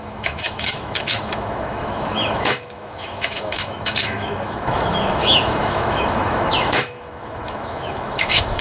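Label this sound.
air rifle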